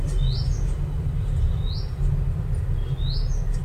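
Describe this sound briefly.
A bird chirping.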